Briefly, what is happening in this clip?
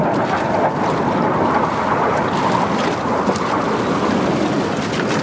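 Jet noise from F/A-18 Hornet fighters flying past.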